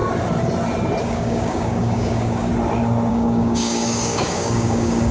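205 series electric train running, a steady rumble with a steady hum under it. A hiss starts about two-thirds of the way in and holds to the end.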